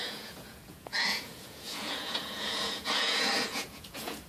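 A cat hissing in a few short breathy bursts, the loudest about three seconds in.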